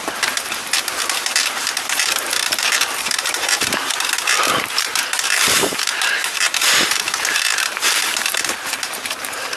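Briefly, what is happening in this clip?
Mountain bike rattling and clicking as it rolls over a bumpy dirt trail.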